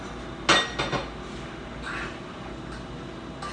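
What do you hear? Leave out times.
Kitchenware clattering.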